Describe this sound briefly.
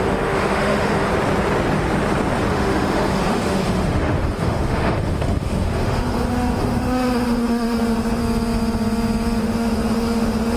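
DJI Phantom quadcopter's motors and propellers buzzing steadily in flight, heard through the onboard GoPro's microphone with wind noise.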